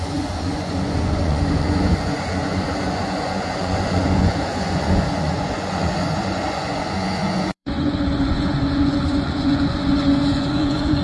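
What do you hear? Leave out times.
John Deere 9800i self-propelled forage harvester running steadily under load, chopping maize and blowing it into a trailer, together with the engine of the tractor hauling alongside.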